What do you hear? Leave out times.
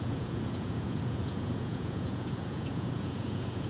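An aluminium soda can snapped open.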